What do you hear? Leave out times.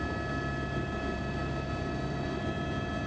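Helicopter engine and rotor running steadily, heard inside the cabin.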